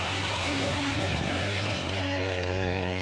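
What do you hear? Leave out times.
Yamaha WR250 dirt bike engine revving hard and easing off again and again as it climbs a loose sandy hill, the pitch rising and falling.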